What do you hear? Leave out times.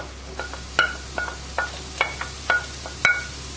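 Mushrooms and chopped onion sizzling in hot oil in a non-stick frying pan, while a wooden spoon scrapes them off a plate into the pan.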